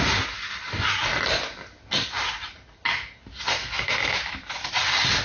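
Paper pages of a picture book rustling and flapping as they are turned and the book is handled, in several short bursts with brief pauses between.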